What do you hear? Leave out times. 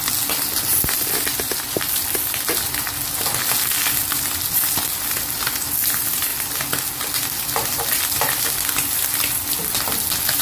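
Beltfish pieces shallow-frying in hot oil in a pan, sizzling and crackling steadily as the skin turns super crunchy, while tongs move the pieces about.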